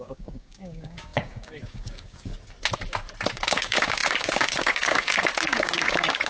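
Spectators applauding, the clapping breaking out about two and a half seconds in and carrying on loudly. Before it come faint voices and a single sharp knock.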